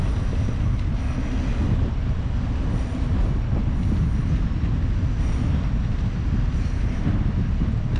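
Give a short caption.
Steady low rumble of a bicycle ride: tyres rolling over the paved boardwalk and wind on the microphone, with faint thin high tones coming and going.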